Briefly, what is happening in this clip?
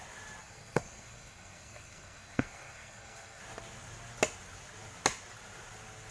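Machete blows chopping into a wooden branch.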